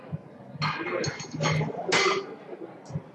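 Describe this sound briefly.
Metal weight plates clanking on a barbell as loaders change the weight on a bench-press rack.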